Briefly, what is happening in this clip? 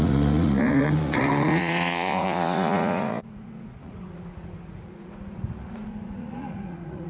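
A Honda Civic coupe's engine revs hard as it launches from the line.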